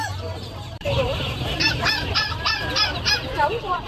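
Caged poultry calling. Softer wavering calls come first; then, after an abrupt change about a third of the way in, there is a quick run of about seven loud calls, some four a second, and one more near the end.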